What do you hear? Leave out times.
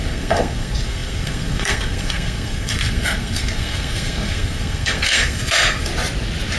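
Scattered light metallic clicks and taps from a screwdriver and the loose screws as the sheet-metal RFI shield of an Acer Revo RL80 mini PC is unscrewed and lifted off.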